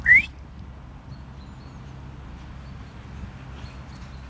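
One short, loud rising whistle, a person whistling to call the dog back, followed by a steady low rumble on the microphone.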